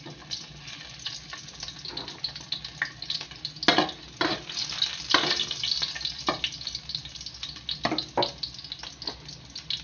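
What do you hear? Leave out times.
Chopped onion frying in hot oil in a metal wok.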